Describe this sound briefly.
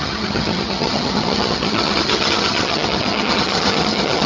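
Heritage steam locomotive hauling a train of coaches past.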